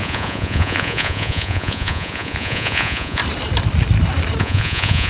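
Footsteps crackling and swishing through grass on a dirt path, an irregular run of small crackles, with wind buffeting the microphone as an uneven low rumble.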